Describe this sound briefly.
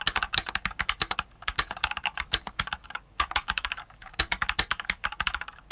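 Continuous typing on a stock FL Esports CMMK MK870 mechanical keyboard with Jwick Black v2 linear switches and ABS doubleshot MSA-profile keycaps: a steady run of key clacks.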